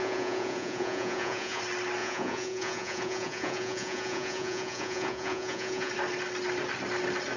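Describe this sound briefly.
Heavy-duty K9 dog dryer blowing air through a thick coat.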